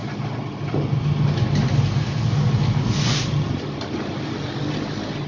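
Vertical form-fill-seal salt sachet packing machine running: a steady motor hum with faint clicks, and a short hiss about three seconds in.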